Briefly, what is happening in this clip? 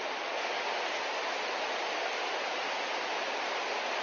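River water rushing over rocks below the path: a steady, unbroken rush.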